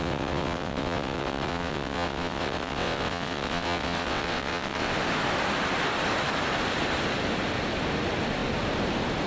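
Ocean surf: a steady wash of breaking waves, swelling about five and a half seconds in as a wave breaks and then settling back.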